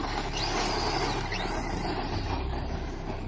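Rlaarlo Omni Terminator 1/10-scale RC truck's brushless electric motor whining in several rising sweeps as it accelerates. Underneath is the noise of the truck tearing across loose dirt.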